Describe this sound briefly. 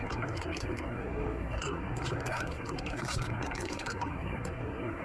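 Raw chicken wings being washed by hand in a plastic tub of water: sloshing, dripping and squishing, with irregular small knocks of the wings against the tub.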